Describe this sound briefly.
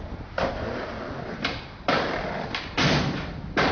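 Skateboard wheels rolling on concrete, broken by many sharp clacks of the board popping and landing.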